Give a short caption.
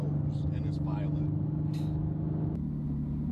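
Turbocharged Nissan 370Z Nismo's VQ37 V6 heard from inside the cabin on the move.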